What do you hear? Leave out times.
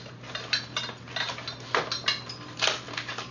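Paramotor parts and packaging being handled during unboxing and assembly: irregular metallic clinks, knocks and rattles.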